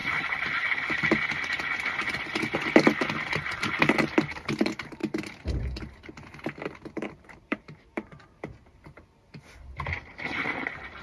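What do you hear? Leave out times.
Rapid scratchy clicking and rattling in two long stretches, from a pipe cleaner being worked through a blocked sunroof drain tube, loosening a build-up of crud. A faint steady hum runs under the later part.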